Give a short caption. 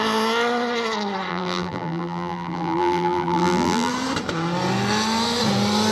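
Rally car engine revving up and down over and over as the car drifts around a course, its tyres squealing through the slides.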